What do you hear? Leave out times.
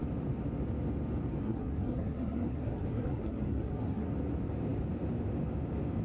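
Steady jet engine and airflow noise of an Airbus A320 heard inside the cabin from a window seat over the wing during the climb.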